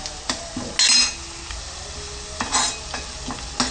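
A steel spoon scrapes and knocks against a non-stick pot as chopped onions and green chillies are stirred in hot oil, with a faint sizzle underneath. The clinks come every second or so, the loudest about a second in. The onions are being sautéed until they turn golden-red.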